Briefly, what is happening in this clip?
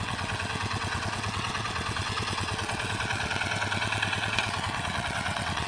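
Single-cylinder diesel engine of an RT 140 Plus hand tractor running steadily with a fast, even firing beat, getting a little louder past the midpoint.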